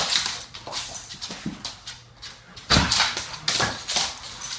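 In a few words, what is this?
dog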